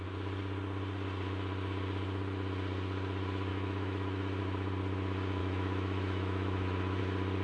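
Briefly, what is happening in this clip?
Fendt 512C tractor's diesel engine running steadily under load while pulling a plough, a deep even drone.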